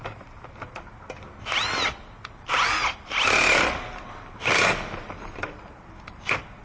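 A power tool with a socket spinning lug nuts down onto a car wheel, in a series of short bursts. The loudest burst comes about three and a half seconds in, and the last is a brief blip near the end.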